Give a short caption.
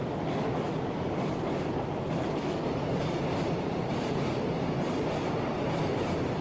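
Long container freight train running past on elevated track, a steady rumble with the wheels clattering over the rail joints.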